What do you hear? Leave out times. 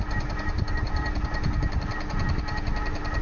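Cylinder-head skimming machine running, its rotating multi-tooth cutter milling across the gasket face of a Vauxhall aluminium cylinder head on a roughing pass. A steady machine hum with a fast, even chatter from the cutting.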